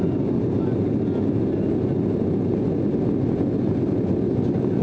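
Steady low roar inside the cabin of a Sukhoi Superjet 100 climbing after take-off: its two PowerJet SaM146 turbofans and the rush of air over the fuselage, unchanging throughout.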